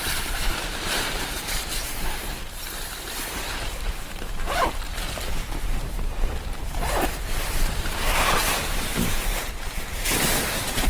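A zipper pulled in several separate strokes amid rustling of fabric, most likely the tent's door zipper.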